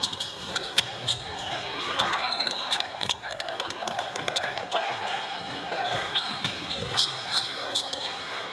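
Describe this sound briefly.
Basketball being dribbled and bouncing on a hardwood gym floor, many short sharp bounces, over echoing voices of players and spectators in the hall.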